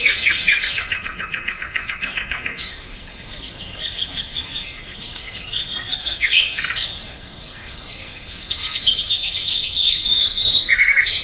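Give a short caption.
Songbirds singing and calling, many short chirps and trills overlapping.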